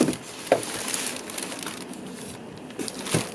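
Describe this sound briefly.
Plastic packaging bag crinkling and rustling as it is handled and pulled out of a cardboard box, in irregular bursts with scattered knocks.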